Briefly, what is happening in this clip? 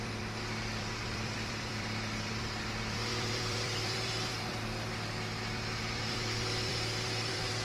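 IHC (International Harvester) 1255 tractor's six-cylinder diesel engine running steadily under way on the road, heard from the driver's seat.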